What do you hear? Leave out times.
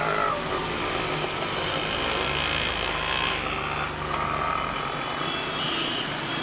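Road traffic heard from inside a moving car: a steady hum of engine and road noise, with other vehicles close around.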